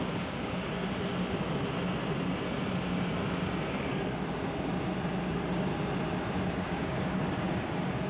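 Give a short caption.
Car cabin noise at highway speed: a steady engine drone under an even rush of tyre and road noise.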